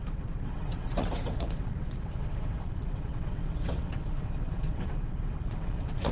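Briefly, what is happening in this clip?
Bucket truck's engine running steadily with a low hum while the boom moves the bucket.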